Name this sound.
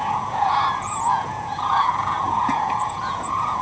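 crane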